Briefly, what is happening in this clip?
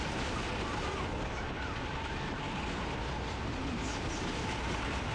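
Matterhorn fairground ride running at speed, its cars going round the undulating track with a loud, steady rushing and rumbling noise.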